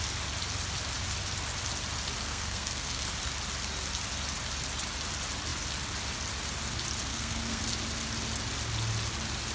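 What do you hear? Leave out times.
Steady rain falling, an even hiss of drops on the surroundings, over a low steady rumble.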